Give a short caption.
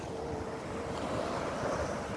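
Small sea waves breaking and washing up a sand beach.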